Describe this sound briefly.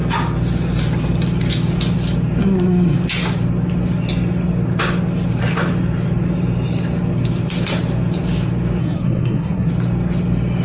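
Boiled shrimp being peeled by hand: scattered small clicks and crackles of shell.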